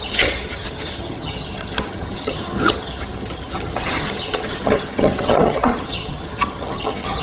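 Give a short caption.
Hand work in a car engine bay: scattered light clicks and knocks of parts being handled and fitted around the alternator and pulleys.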